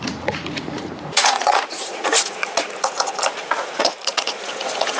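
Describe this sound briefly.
Hand tools working the last screw out of a boat fitting.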